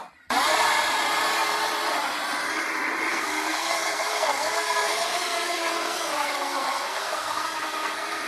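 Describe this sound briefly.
Admit Jet Armor electric dirt bike doing a burnout in circles: its rear tyre spins and squeals on the asphalt over the electric motor's whine, the pitch wavering up and down.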